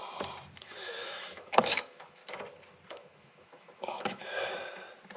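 Hand-work on a golf cart engine: scattered clicks, rustling and handling noises of parts and tools, with one sharp knock about one and a half seconds in.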